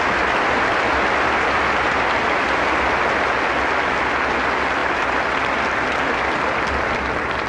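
Large audience applauding steadily, the applause fading out near the end.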